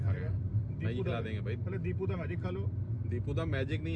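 Steady low rumble of a car driving, heard from inside the cabin, under men talking.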